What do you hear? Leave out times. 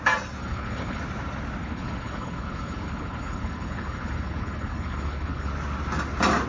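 Ford C-series E-One fire truck's diesel engine idling steadily.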